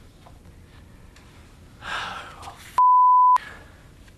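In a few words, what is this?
censor bleep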